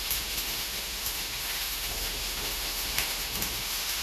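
Meat sizzling on the grill plate of an electric grill and hot pot: a steady hiss with a few small pops and crackles.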